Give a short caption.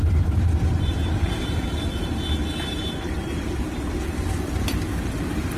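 Steady low street background rumble, like passing traffic.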